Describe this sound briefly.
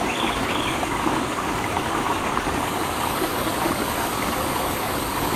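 Steady running water of a small stream.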